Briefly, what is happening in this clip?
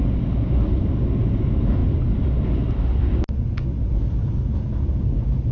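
Steady low rumble of a moving passenger train heard from inside the coach: wheels running on the rails and the coach's running noise.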